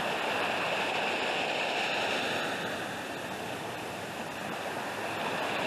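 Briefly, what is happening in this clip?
Small waves washing onto a sandy shore.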